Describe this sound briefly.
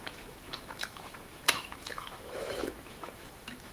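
A person chewing steamed chicken momo (Nepali dumplings), with scattered sharp wet mouth clicks and smacks.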